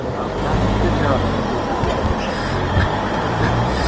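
Low, steady rumble of a motor vehicle's engine in a narrow street, building about half a second in, with indistinct voices of passers-by.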